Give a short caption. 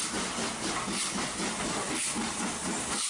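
Steam locomotive working.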